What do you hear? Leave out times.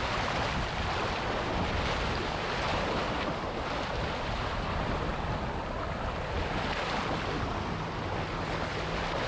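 Water rushing and churning down a fiberglass raging-river water slide channel, heard up close at water level as a steady, loud wash of noise.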